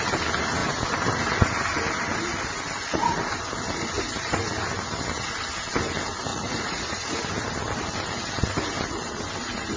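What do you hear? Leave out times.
Diced green papaya and potato sizzling in hot oil in an iron kadai, a steady loud hiss, with a few light clicks from the metal spatula stirring them.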